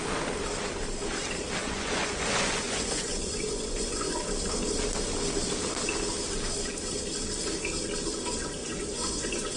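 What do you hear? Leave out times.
Tap water running into a washbasin as hands are washed, a low steady wash of sound in a small tiled room.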